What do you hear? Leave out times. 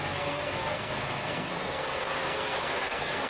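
Scania DC9 9.3-litre inline five-cylinder turbo diesel of a city bus, heard from inside the cabin while the bus drives under way through its ZF Ecomat six-speed automatic.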